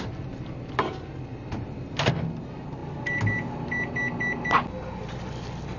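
Microwave oven keypad being pressed: about six short high beeps, one per button press, a second and a half apart at most, ending in a click. Two clunks come before the beeps, over a steady low hum.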